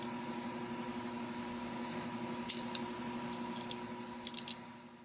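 A few sharp plastic clicks from a Beyblade Burst top being handled in the fingers: one loudest click about halfway through and a quick run of three near the end, over a steady low hum. The sound fades out at the end.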